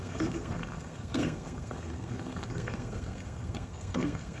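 Wooden spoon stirring a wet, simmering skillet of squash, string beans and ground pork, with three sharp knocks or scrapes against the pan over a steady bubbling wash.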